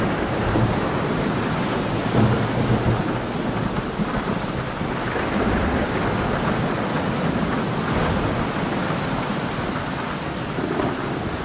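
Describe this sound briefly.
Steady rain with rolling rumbles of thunder.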